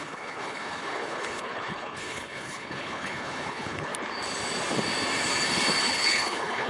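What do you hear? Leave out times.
Sr1 electric locomotive and its InterCity carriages rolling past slowly as the train pulls out, wheels running on the rails.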